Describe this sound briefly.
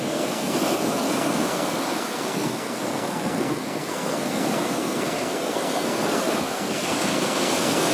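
Surf breaking and washing up a sandy beach: a continuous rushing that swells and eases as each wave comes in.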